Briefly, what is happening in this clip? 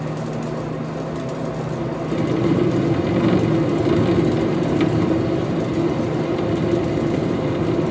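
Metal lathe running steadily, with a steady hum, while a high-speed-steel threading tool takes a 10-thousandths pass on a hardened grade 8 bolt.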